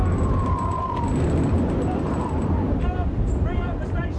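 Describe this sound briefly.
Storm at sea: gale wind howling through a sailing ship's rigging and heavy seas, a loud continuous roar, with men's voices shouting over it at intervals.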